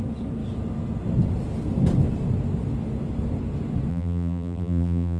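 Cabin sound of a Berlin S-Bahn class 483 electric train: a steady low rumble with a faint hum, broken by two knocks about a second and a half and one and a half seconds in, the second louder.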